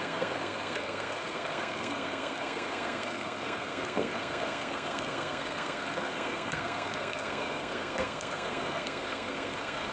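Hot air gun of a YAOGONG 8878D rework station blowing a steady airflow hiss at fan speed 5, heating a surface-mount chip to melt its solder for desoldering. A few small clicks come through, two close together about three-quarters in.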